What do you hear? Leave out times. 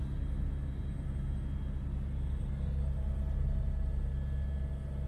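Steady drone of a small aircraft's engine and airflow, heard from inside the cockpit.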